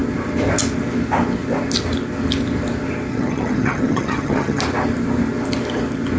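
A person chewing crunchy half-roasted edible clay with the mouth closed: faint, irregular crunches and clicks.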